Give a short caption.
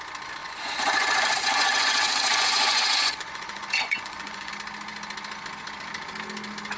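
Turning tool cutting a large spinning red oak bowl blank on a wood lathe.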